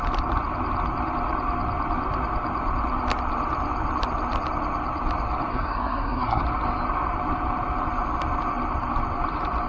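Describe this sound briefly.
Steady riding noise from a bicycle on a paved street: wind and road rumble, with a steady hum of several tones underneath.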